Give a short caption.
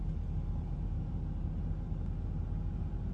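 1985 Ford Mustang's 5.0-litre V8 cold-started.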